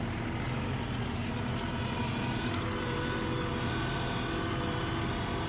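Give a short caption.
ASV RT-40 compact track loader's diesel engine running steadily, heard from inside the cab as the machine drives with a loaded bucket.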